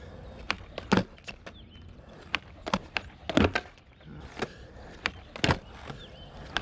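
Skateboard on concrete: a run of sharp wooden clacks from the board's tail popping and the deck and wheels hitting the ground, over a low rolling noise, as the skater tries a backside flip and nearly lands it.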